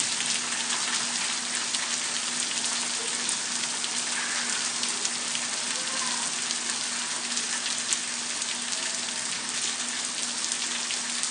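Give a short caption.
Steady rain falling, an even dense patter full of fine drop ticks, over a faint steady low hum.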